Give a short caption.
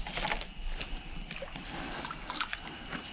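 Steady chorus of crickets, with scattered faint knocks and handling sounds as a hooked turtle is pulled in on a fishing line.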